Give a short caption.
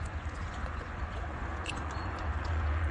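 Small waves lapping and splashing against shoreline rocks.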